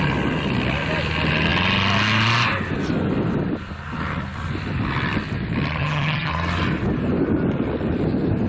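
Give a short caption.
Engine of a modified off-road 4x4 revving hard as it takes a run-up through swamp mud, the revs rising and falling under load.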